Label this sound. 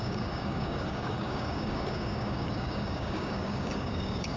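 engine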